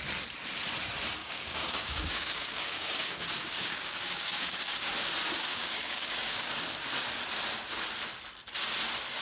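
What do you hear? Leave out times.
Border terrier puppy at play scrambling over a crinkly fabric pet play tunnel, making long stretches of loud crinkling and rustling.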